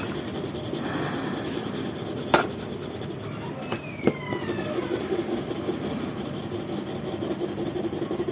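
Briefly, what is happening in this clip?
Blue coloured pencil shading back and forth on a paper worksheet: faint, steady scratching, with a few light taps.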